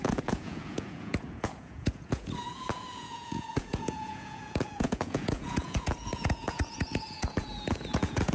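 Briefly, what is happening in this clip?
Rack of fast-fused canister shells firing in rapid succession.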